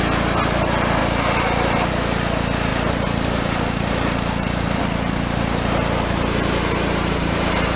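Pressure washer running steadily, a motor drone under the hiss of the water jet spraying onto a motorcycle's engine and fuel tank.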